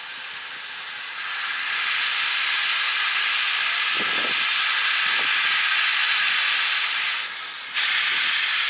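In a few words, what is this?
steam locomotive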